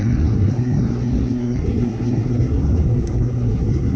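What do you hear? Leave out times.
An engine running steadily: a low rumble with a constant hum.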